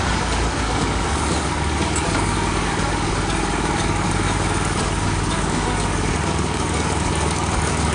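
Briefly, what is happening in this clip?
Wood-Mizer LX25 portable band sawmill running, its engine and band blade working steadily through a log.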